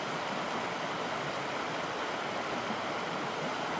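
River rapids rushing over rocks: a steady noise of churning white water. It drops out for an instant just after the start.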